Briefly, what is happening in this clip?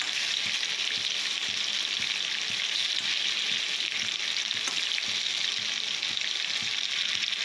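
Besan-battered chicken pakoras deep-frying in hot oil in an iron kadhai: a dense, steady sizzle while a ladle stirs them.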